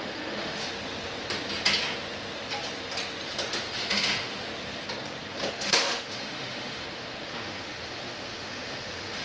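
Coin-operated face mask vending machine clicking and clunking: a handful of short metallic knocks, the loudest about five and a half seconds in as a coin goes into its coin acceptor, over a steady hum.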